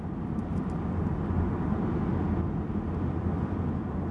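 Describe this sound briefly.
A car driving steadily at road speed, heard from inside the cabin: a steady low rumble of tyres and engine, with a few faint clicks.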